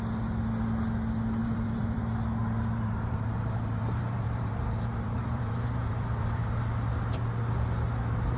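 Car driving: a steady drone of road and engine noise.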